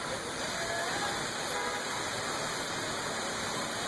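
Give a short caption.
Heavy rain falling steadily, an even hiss with no break. Faint short tones sound now and then behind it.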